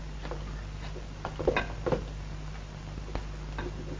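Scattered light taps and scrapes of a utensil against a metal saucepan as food is scraped out of it onto plates, over the steady hum and hiss of an old film soundtrack.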